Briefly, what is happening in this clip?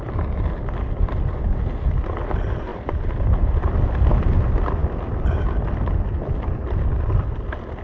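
Wind buffeting the microphone with a low, uneven rumble, over the noise of tyres rolling on a sandy, rocky dirt trail while riding.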